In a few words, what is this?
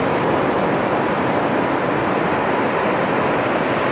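ocean surf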